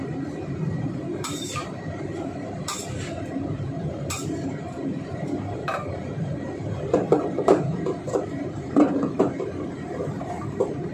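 Metal spatula clinking and scraping against a stainless-steel wok as Chinese cabbage is stir-fried, a sharp clink about every second and a half. A quicker run of louder clinks comes in the second half.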